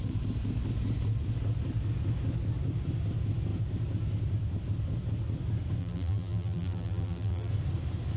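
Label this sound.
car engine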